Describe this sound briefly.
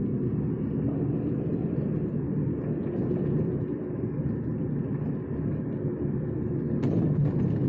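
Car driving, heard from inside the cabin: a steady low hum of engine and road noise.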